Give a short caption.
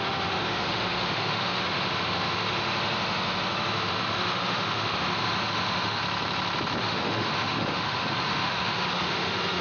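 Engine of a Farsund sloop running steadily under way, on a test run after thirty years laid up ashore, with water splashing along the hull at times.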